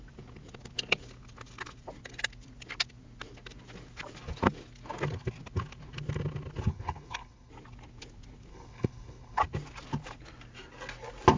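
Scattered small clicks, taps and scrapes of 3D-printed plastic parts being handled and pushed together by hand, with a few louder knocks among them.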